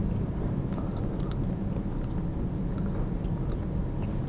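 Steady low hum of the room through the lectern microphone, with scattered small clicks and taps from a laptop being worked at the lectern.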